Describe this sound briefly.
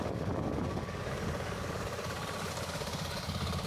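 Small engines of two-wheel walking tractors running steadily as they pull ploughs through the soil.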